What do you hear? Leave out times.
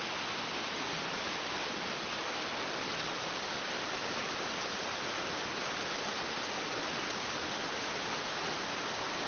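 Waterfall and the creek's rapids below it, a steady loud rush of water pouring and churning over rocks.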